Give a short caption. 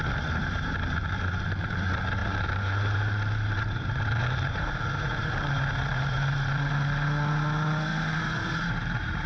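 Dirt-track stock car engine running hard under racing load, heard from inside the cockpit along with the pack of cars around it. The engine note holds steady.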